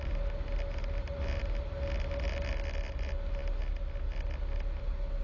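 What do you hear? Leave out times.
Cessna 152 cabin noise during the landing rollout: the small piston engine running at low power under heavy wind and rolling rumble, with a thin steady high tone throughout and scattered light rattles.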